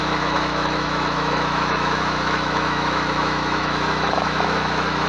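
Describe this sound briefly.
Ruris 731K motor hoe (rotary tiller) engine running steadily under load as its tines work the soil.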